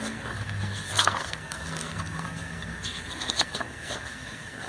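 Glossy catalogue pages being handled and turned, with a few short crisp paper rustles and taps over a low steady background hum.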